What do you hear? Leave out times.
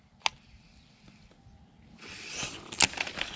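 Handling noise from a baitcasting rod and reel being worked: a few sharp clicks.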